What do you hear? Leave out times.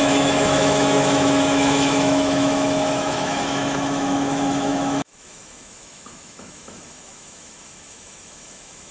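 CKE 16-inch industrial exhaust fan with bad bearings running loud and rough: a steady hum with several steady tones.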